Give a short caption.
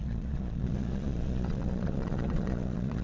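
A kart's engine heard from on board, running steadily under load as the kart laps the circuit, its low, dense note holding a fairly even pitch and level throughout.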